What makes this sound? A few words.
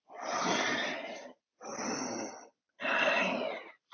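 breathing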